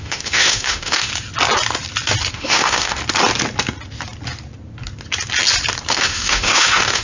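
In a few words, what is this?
foil wrapper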